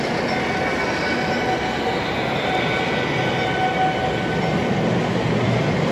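Model freight train rolling across a model truss bridge: a steady rumble of wheels on track with a faint whine over it.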